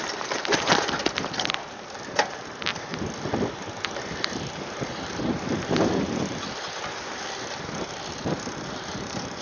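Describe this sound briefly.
Mountain bike rolling over a railway level crossing.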